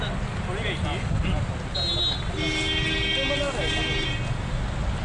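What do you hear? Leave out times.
Outdoor murmur of voices and road traffic.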